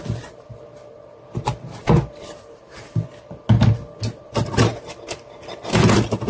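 Irregular clicks, scrapes and knocks of the plastic case of a Xiaomi 10000 mAh power bank being pried and pressed apart with a thin metal tool. A sharp crack comes about two seconds in, and a louder, longer crackle near the end as the front panel is forced.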